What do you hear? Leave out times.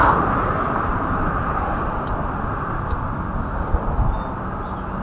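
Passing road traffic: a steady rush of tyres and engines.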